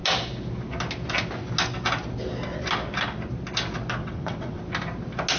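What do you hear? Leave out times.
Plastic retaining clips being pressed and snapped into a GE dryer's front panel: a scattered series of sharp clicks and snaps, three of them clearly louder, with lighter ticks of handling in between.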